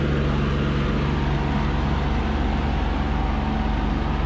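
Tractor diesel engines running hard under load in a tug-of-war pull, a loud, steady low rumble.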